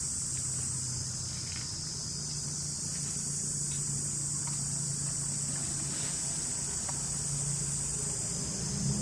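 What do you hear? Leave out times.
Steady high, shrill insect chorus.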